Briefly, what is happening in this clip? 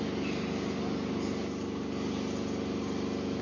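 A steady engine hum.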